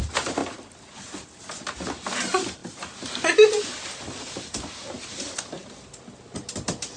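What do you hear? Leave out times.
Scattered small clicks and knocks of things being handled.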